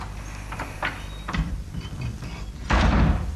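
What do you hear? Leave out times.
Wooden door being shut: a few faint clicks.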